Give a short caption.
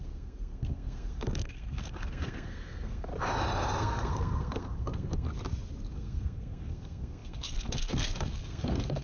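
Low rumble of wind and water around a fishing kayak.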